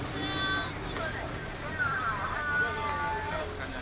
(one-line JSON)
{"title": "慈雲路夜市, East Dist., Hsinchu City - Walking in the night market", "date": "2017-10-06 18:46:00", "description": "Walking in the night market, traffic sound, vendors peddling, Binaural recordings, Sony PCM D100+ Soundman OKM II", "latitude": "24.79", "longitude": "121.01", "altitude": "63", "timezone": "Asia/Taipei"}